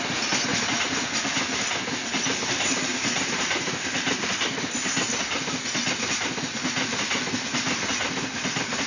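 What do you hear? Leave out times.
Freight train of open gondola wagons rolling past at speed close by: a steady, loud rumble and rattle of wheels on the rails, with clickety-clack from the wheel sets.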